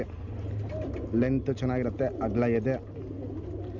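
Domestic pigeons cooing in the background while a man talks over them.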